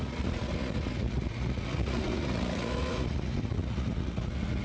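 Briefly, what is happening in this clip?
Yamaha MT-09 SP's inline three-cylinder engine heard from on board, accelerating and easing off through a run of bends, its pitch rising and falling again and again.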